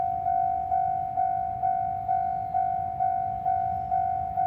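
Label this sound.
crossing alarm, train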